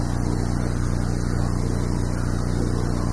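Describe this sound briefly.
Steady low electrical hum with hiss from the recording.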